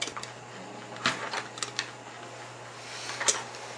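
Aluminium moka pot being handled and screwed together: a scattering of light metallic clicks and knocks, the loudest about three and a half seconds in.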